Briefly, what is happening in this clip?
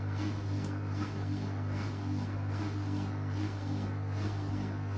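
Beko BKY 2317 B front-loading washing machine running mid-cycle, a steady low hum that does not change.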